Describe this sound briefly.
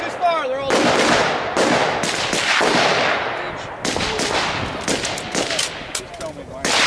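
Pistol and carbine gunfire in rapid strings of shots, several shooters firing close together.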